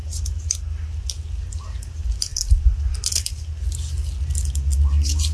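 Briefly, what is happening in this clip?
Small, sharp metallic clicks and ticks, irregular and scattered, as a steel gas ring is pried and snapped into its groove on an AR-15 bolt with a hooked metal pick. Under them runs a steady low hum.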